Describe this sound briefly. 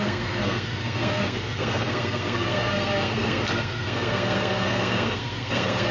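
Rock-crawling buggy engine running steadily with a low rumble.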